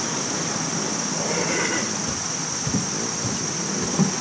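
Crickets trilling steadily in one high continuous note, with a couple of faint soft knocks about two and a half and three and a half seconds in.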